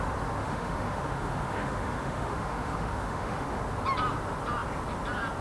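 Three short calls from waterbirds in the second half, over a steady low rumble of background noise.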